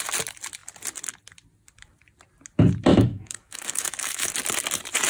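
Clear plastic parts bag crinkling as it is handled, with a single loud thunk about two and a half seconds in. A short quiet gap comes before the thunk, and steady crinkling follows it.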